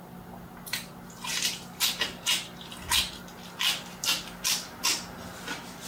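A person chewing crunchy food close to the microphone, a lettuce-wrapped mouthful: a run of faint crisp crunches, about two a second, starting about half a second in and stopping near the end.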